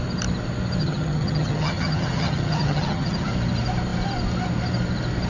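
Fishing reel being cranked to bring in a hooked fish, a steady grinding over a low hum, with a few faint bird calls.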